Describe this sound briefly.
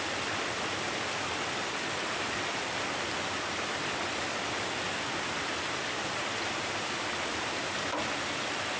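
Steady rushing noise.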